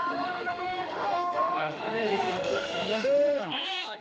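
Many people's voices overlapping as a crowd of marchers talks and calls out, with one voice rising above the rest near the end.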